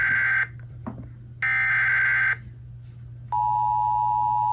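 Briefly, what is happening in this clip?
TFT EAS 911 Emergency Alert System decoder playing a Flash Flood Warning alert through its speaker.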